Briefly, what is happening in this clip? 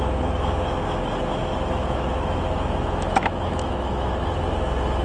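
A TransPennine Express Class 185 diesel multiple unit idling at the platform.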